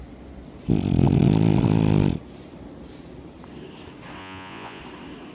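French bulldog snoring in its sleep: one loud snore about half a second in, lasting about a second and a half, then a softer breath near the end.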